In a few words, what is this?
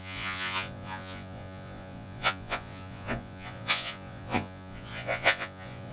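kitchen faucet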